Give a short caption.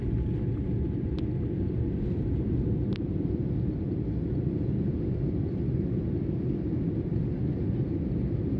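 Cabin sound of a Boeing 787 Dreamliner on its landing roll.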